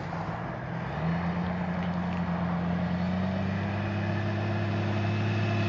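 Motorcycle engine running slowly at a steady low pitch. Near the end the engine note briefly rises and falls and grows louder.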